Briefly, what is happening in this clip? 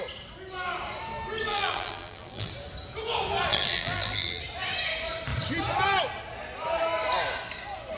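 Basketball game play on a gym's hardwood floor: the ball bouncing, sneakers squeaking in short chirps, and players' and spectators' voices, all echoing in the hall.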